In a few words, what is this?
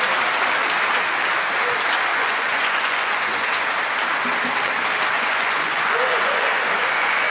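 applause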